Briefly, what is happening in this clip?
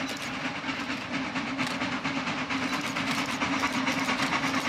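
Narrow-gauge freight train hauled by two steam locomotives approaching and growing steadily louder, with sharp clicks from the wheels on the rails.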